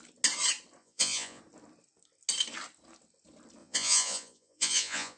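A metal spatula scraping around an iron kadai as thick chicken and tomato masala is stirred, in five separate strokes roughly a second apart.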